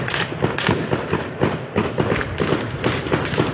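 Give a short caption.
An exchange of gunfire.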